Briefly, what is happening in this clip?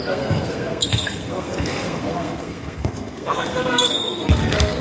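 Indoor volleyball play in a reverberant sports hall.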